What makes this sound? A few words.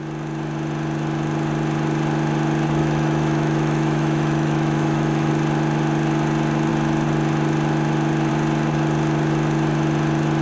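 machine hum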